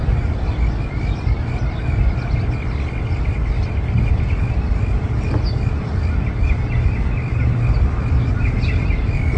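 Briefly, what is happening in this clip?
Outdoor pond-side ambience: a steady low rumble under a continuous high, chirping chorus of small creatures.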